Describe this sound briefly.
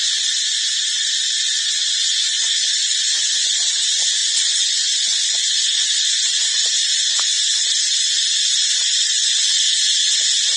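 A steady, high-pitched whine made of several tones sounding together.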